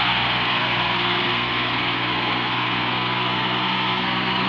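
Mini tractor engine running steadily, holding one even speed.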